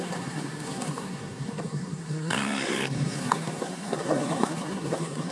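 Flatbed car trailer, loaded with a wooden utility pole and chains, being towed slowly over rough grassy ground, its deck and load rattling and knocking. A brief, louder rasp comes about halfway through.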